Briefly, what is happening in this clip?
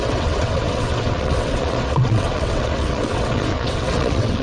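Dip ingredients (cream cheese, sour cream and butter) gently sizzling and bubbling in a skillet on the stove, a steady low simmer.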